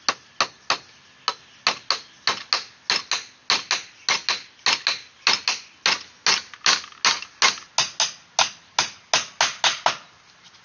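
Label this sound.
tool strikes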